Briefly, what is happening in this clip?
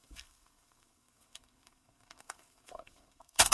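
A car tyre slowly rolling over and crushing a series of small objects: crunching, crackling and rustling of biscuits and snack wrappers, broken by several sharp cracks and clinks.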